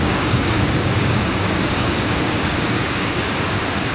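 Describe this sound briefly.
Steady wind noise buffeting the microphone, a low rumbling hiss with no clear events.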